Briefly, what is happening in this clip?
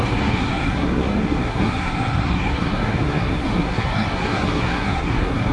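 A vehicle driving at steady speed: a constant rumble of engine, road and wind noise on the microphone.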